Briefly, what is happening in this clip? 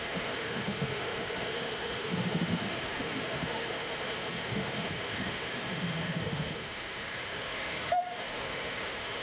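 Steam hissing steadily and loudly from Southern Railway Lord Nelson class 4-6-0 No. 850.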